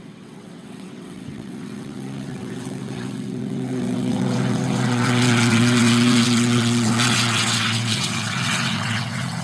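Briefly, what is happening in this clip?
Cessna 182 Skylane's single piston engine and propeller during its takeoff and climb-out.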